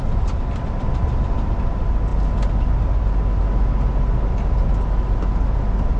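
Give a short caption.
MAN TGX semi truck's diesel engine and road noise while driving.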